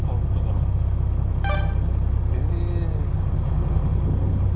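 A boat's engine running steadily, a constant low rumble heard from inside the cabin.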